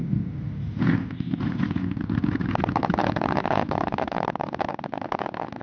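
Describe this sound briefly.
Starmine fireworks barrage.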